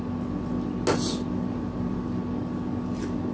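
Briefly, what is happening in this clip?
Spoons clicking against plates and a bowl and soft eating sounds of noodle soup, a handful of times.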